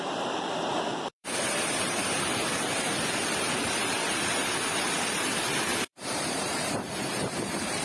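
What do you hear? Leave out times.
Floodwater rushing out of a dam's spillway gates, a loud, steady rush of falling and churning water.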